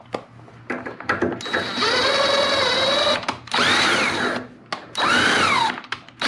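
Cordless power driver spinning a socket to run a nut down a threaded stud held in a vise. After a couple of seconds of small clicks from handling, the motor runs steadily for nearly two seconds, then gives three shorter trigger bursts that each speed up and wind down.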